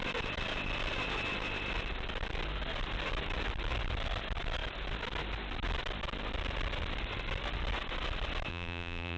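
Tiny whoop micro quadcopter's brushed 6x17 motors and propellers buzzing in flight, a loud, steady, rough drone.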